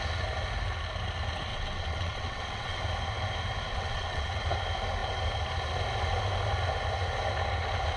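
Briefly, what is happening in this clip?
KTM 390 Adventure X's single-cylinder engine running steadily at cruising speed, with wind rumble and tyre hiss on wet tarmac.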